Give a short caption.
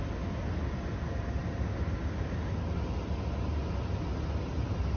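Helicopter cabin noise in flight: the turbine engines and rotor make a loud, steady, deep drone, with a faint steady whine above it.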